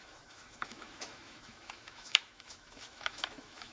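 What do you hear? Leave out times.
Irregular sharp clicks and taps of a Kindle Fire HD's back cover being pressed on by hand, its clips snapping into place around the edges.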